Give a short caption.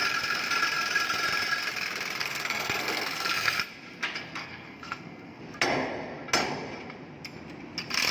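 Steel lashing chains and hooks clanking and knocking on a ship's steel deck as cargo is chained down, over steady machinery noise with a high whine that comes and goes.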